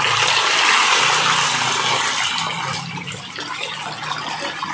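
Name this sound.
fish splashing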